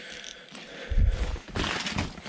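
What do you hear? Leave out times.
Handling noises as an angler works his ice-fishing rod at the hole after a bite.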